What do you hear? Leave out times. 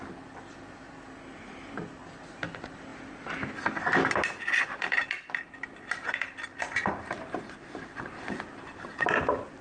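Hard plastic parts of a van's retracting window shade, with small tools, handled on a tabletop. There are two sharp knocks early on.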